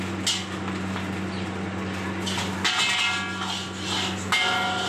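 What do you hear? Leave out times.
A metal ladle repeatedly striking and scraping a steel wok as rice is stir-fried, each hit ringing briefly, with the clanks coming fast and steady for long stretches. A steady low hum runs underneath.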